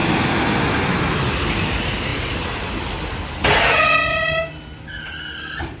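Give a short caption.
Freightliner Econic garbage truck pulling up with its engine running.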